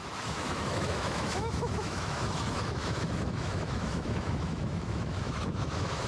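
Wind buffeting the microphone over the wash of sea waves breaking on shoreline rocks, a loud, steady rushing noise.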